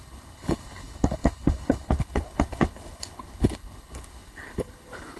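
A knife blade flicking small chips off the end of a heather-wood stopper: a quick run of about eight sharp clicks, roughly five a second, starting about a second in.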